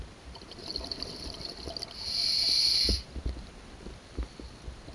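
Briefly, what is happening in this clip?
Scuba diver breathing through a regulator underwater.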